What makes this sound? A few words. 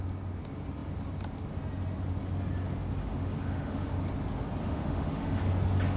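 mechanical hum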